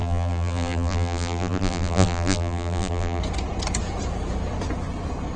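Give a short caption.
Detroit DD15 inline-six diesel of a Freightliner Cascadia idling steadily, heard from inside the cab.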